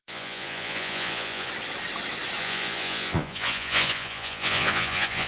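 A steady, even rushing noise for about three seconds, then crinkling and crackling of a plastic bag of mixed leafy vegetables being handled and tipped out over a stainless-steel sink.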